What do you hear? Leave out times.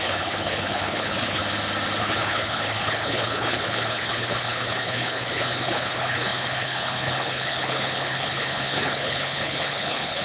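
International Harvester pulling tractor's diesel engine revving hard while hooked to the sled.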